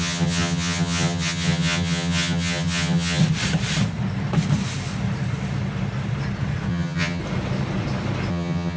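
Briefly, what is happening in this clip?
A motor-driven rotating drum runs with a steady low hum while loose metal screws inside it rub and rattle against the drum.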